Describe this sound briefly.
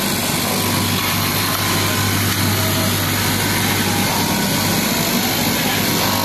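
Electric straight-knife cloth cutting machine running steadily as its upright reciprocating blade cuts through a tall stack of layered cotton fleece. A low hum swells and fades in stretches.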